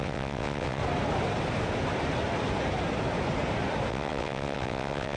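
Sea surf breaking and washing in over a flat sandy beach: a steady, even rush of waves.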